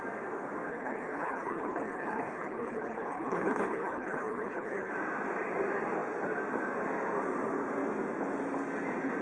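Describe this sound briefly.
Steady city ambience from a busy crossing: a continuous wash of traffic and crowd noise with indistinct voices mixed in, unchanging throughout.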